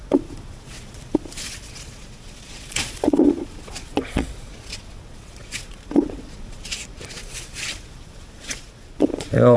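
Red currant bush leaves and twigs rustling as berry clusters are stripped off by hand, with a few short soft knocks scattered through.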